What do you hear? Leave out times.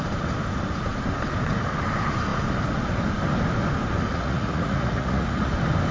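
Wind rushing over the camera microphone with bicycle tyre and road noise during a fast downhill ride: a steady, even rush, heaviest in the low end.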